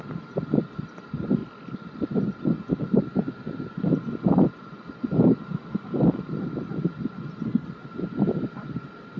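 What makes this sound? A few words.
wind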